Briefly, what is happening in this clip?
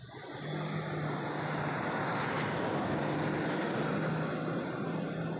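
A motor vehicle driving past.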